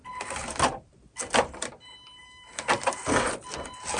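Panda Hobby Tetra X1 RC crawler's small electric motor and gears whining in short spurts, with irregular clicks and taps as it climbs over rock.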